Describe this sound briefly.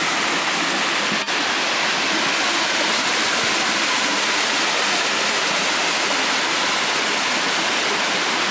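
Steady rushing and splashing of a waterfall: several thin cascades spilling down a layered rock face into a shallow pool.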